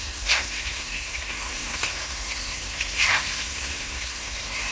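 Coated bombil (Bombay duck) pieces shallow-frying in oil on a low flame, a steady sizzle. A metal spatula scrapes the pan as the fish is turned, about half a second in and again around three seconds in.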